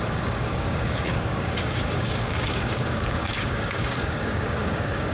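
Paper instruction booklet rustling and crinkling as a hand turns and handles its pages, a few short crinkles in the middle, loudest around three seconds in, over the steady idle of a 2006 Pontiac G6's 3.5-litre V6.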